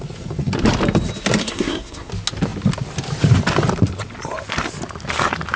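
Irregular clicks, knocks and rustling of someone getting out of a car, with the door unlatching and swinging open.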